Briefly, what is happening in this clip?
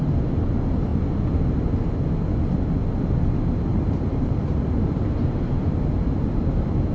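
Steady low rumbling noise with no speech in it, even throughout.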